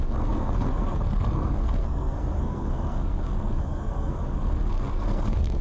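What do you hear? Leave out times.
Car driving on a wet road, heard from inside the cabin through a dashcam: steady engine and tyre noise with a deep rumble.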